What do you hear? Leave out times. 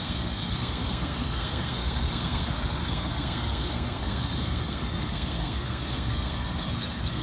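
A male dog-day cicada giving its mating call: a high, steady buzzing whine.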